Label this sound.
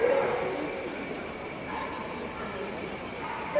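dog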